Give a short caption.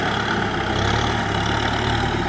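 Kubota M6040SU tractor's four-cylinder diesel engine working under load as it pushes mud with its front blade.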